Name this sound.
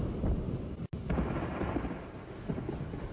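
storm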